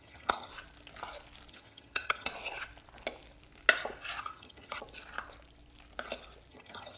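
Metal spoon stirring juicy chopped fruit salsa in a glass mixing bowl: a wet, squelching stir, with the spoon clinking against the glass a few times, most sharply about three and a half seconds in.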